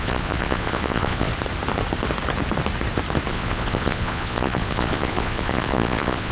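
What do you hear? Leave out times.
Steady rain pattering on an umbrella held overhead, with many sharp, irregular drop strikes and a few heavier clusters of drops.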